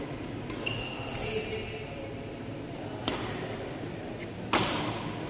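Badminton play: several sharp racket strikes on a shuttlecock, irregularly spaced, the loudest about four and a half seconds in. A brief squeak comes at about half a second in.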